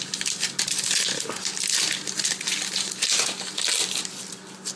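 Foil wrapper of a trading-card pack crinkling and tearing as it is opened by hand, with irregular sharp crackles, several louder than the rest.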